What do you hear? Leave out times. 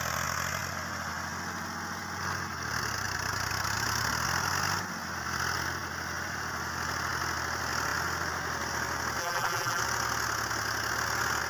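Fiat 480 tractor's three-cylinder diesel engine running under load while it pulls a tillage implement through the flooded paddy's mud.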